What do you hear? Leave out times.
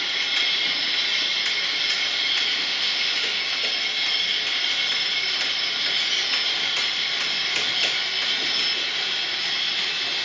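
Model WDG 4P diesel locomotive's sound decoder playing a running diesel engine through its small speaker, thin and steady, with nothing in the deep bass.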